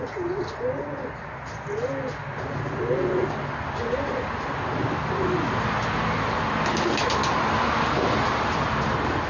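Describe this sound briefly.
Racing pigeons cooing.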